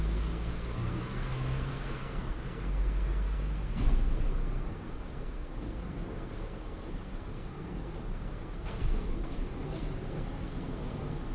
Soundscapes > Urban
OM-08 vs EM272 outdoor - EM272 version
Outdoor mic comparison : Rycote OM-08 vs Clippy EM272 – EM272 version. For my friend Nico and all of you who might be interested, here is a microphone comparison between Rycote OM-08 and Micbooster Clippy EM272. This is the EM272 version, recorded from my balcony. One can hear a generic suburban atmosphere, with some cars passing by in the street, some people talking (kid and adults), and noises from the surroundings. Mics were placed about 36cm apart. Recorded with zoom H5Studio.
outdoor, balcony, EM272, street, Clippy, comparison